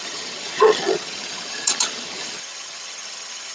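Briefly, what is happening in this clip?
Computer mouse clicking.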